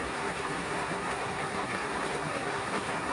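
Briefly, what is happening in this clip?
Trailer-mounted rice mill running steadily: a stationary engine with a fast even pulse drives belt-driven husking and polishing machines, with the clatter of the milling machinery mixed in.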